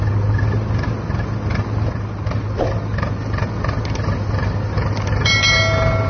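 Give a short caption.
Swaraj 744FE tractor's diesel engine running steadily under load as it pulls a fully loaded trolley.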